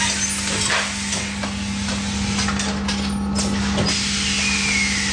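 Coffee bagging machinery running: a steady motor hum under a loud hiss of air, with a few clicks and knocks as bags are handled and machine parts move. The hiss drops out briefly past the middle, then comes back.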